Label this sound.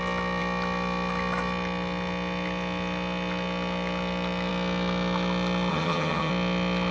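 espresso machine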